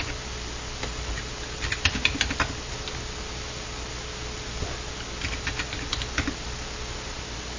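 Computer keyboard keys typed in three short bursts of quick clicks, numbers being entered.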